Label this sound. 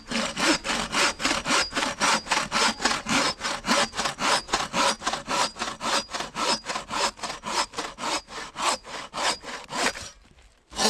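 bow saw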